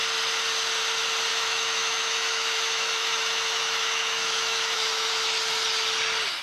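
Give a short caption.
Aerosol electric contact cleaner hissing steadily as it is sprayed onto the amplifier's relay contacts, with a faint steady tone under the hiss.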